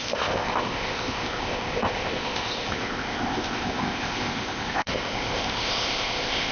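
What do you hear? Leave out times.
Snake meat simmering and sizzling in a wok of sauce over a wood fire: a steady watery hiss, with a few sharp knocks and scrapes of the stirring spoon against the pan.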